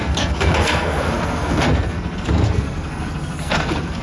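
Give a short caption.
Peterbilt 320 automated side-loader garbage truck running its engine while the lift arm dumps a trash cart into the hopper and sets it back down, with several sharp knocks and bangs of the cart and arm along the way.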